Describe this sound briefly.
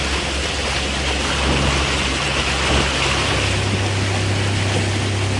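Boat motor running steadily with water rushing past the hull.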